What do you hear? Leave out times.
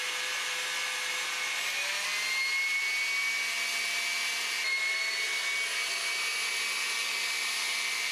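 KitchenAid tilt-head stand mixer running, its beater whipping heavy cream in the steel bowl.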